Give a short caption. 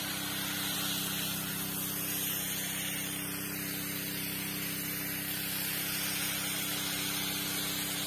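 A strong jet of water hissing out of a hose nozzle and spattering onto dry, tilled soil, over the steady hum of a motor pump feeding the hose from a pond.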